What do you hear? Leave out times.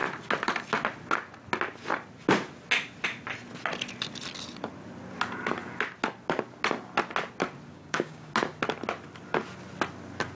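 Many sharp, irregular clacks and knocks, some in quick runs: a hockey stick striking pucks on a wooden deck and the pucks hitting the mini net's frame and the wall behind it.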